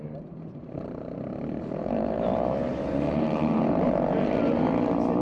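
Racing motorcycle engine on a snow track, growing louder from about half a second in as the bike comes closer and stays loud near the end.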